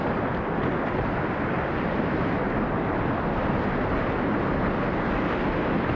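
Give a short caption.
Continuous roar of whitewater rapids heard from a kayak running them, with waves breaking over the bow and against the boat-mounted camera.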